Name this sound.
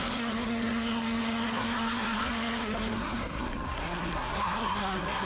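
race car engine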